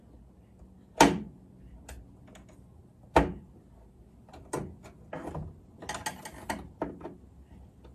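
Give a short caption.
A screwdriver fastening the copper ground wire to the ground bar of a metal breaker panel.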